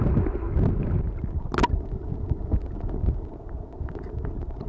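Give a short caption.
Muffled underwater audio from a handheld camera: a steady low rumble of water moving over the microphone, with gurgling and scattered sharp clicks and splashes.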